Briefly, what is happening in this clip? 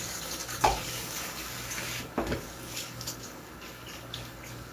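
Kitchen tap running into a sink while lettuce is rinsed by hand.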